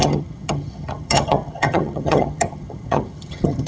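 A hand wrench working the bolt of a tonneau cover rail clamp, making a string of irregular metallic clicks and scrapes as the clamp is snugged up against the truck bed rail.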